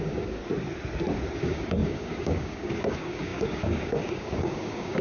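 Footsteps going down wooden stairs, a knock on the boards about twice a second.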